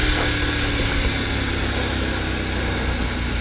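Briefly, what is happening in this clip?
Motorcycle engine lapping a race track, heard from a camera on the bike: its pitch climbs and drops again and again as the rider accelerates, shifts and slows, over a steady rush of wind.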